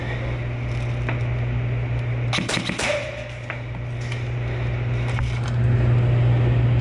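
Two short bursts of airsoft gunfire, each about five rapid shots, a little after two seconds in and again near the end, over a steady low hum.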